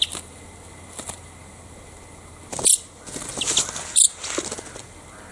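A small songbird caught in a mist net giving two short, shrill, high-pitched calls, the first about two and a half seconds in and the second just over a second later, with fainter squeaks around them.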